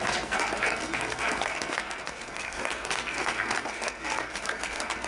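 Audience applauding: a dense patter of hand claps, with a few sharper single claps standing out.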